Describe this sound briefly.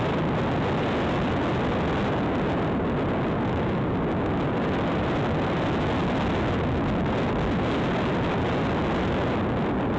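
Loud, steady rush of air buffeting the microphone of an onboard camera riding on an unpowered fibreglass Fox RC slope-soaring glider in flight.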